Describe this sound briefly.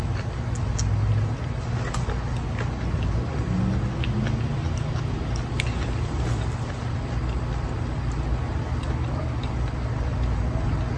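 A steady low outdoor rumble, with faint scattered clicks and smacks of a person eating with her hands: chewing and fingers picking at food on a plate.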